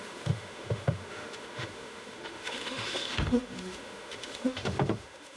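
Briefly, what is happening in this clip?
Honey bees buzzing steadily around an open hive, with several sharp wooden knocks as a plywood board and frames are handled in the wooden hive box.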